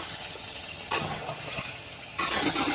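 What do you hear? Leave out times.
Hot ghee sizzling in a metal kadai while fried cheese balls are scooped out with a perforated metal slotted spoon, the spoon scraping and clinking against the pan.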